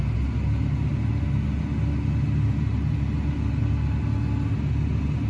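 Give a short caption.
A large vehicle's engine running steadily at constant speed, a continuous low drone with steady higher hums over it.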